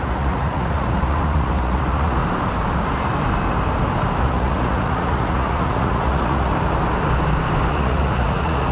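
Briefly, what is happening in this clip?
Steady din of city road traffic, a continuous rumble with no pauses, swelling in the bass now and then as heavier vehicles pass.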